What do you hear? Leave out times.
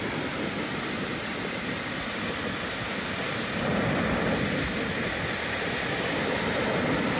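Ocean surf: waves breaking offshore and foaming up over the sand, rising and falling in surges.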